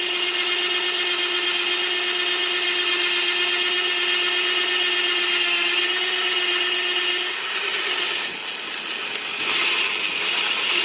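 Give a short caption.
Bosch PBD 40 bench pillar drill running under load, its large bit boring into a wooden beam: a steady motor hum and whine with the cutting noise of the wood.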